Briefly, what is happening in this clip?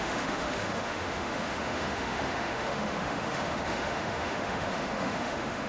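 Steady rush of water and wind around boats moving on the river, with no clear engine note.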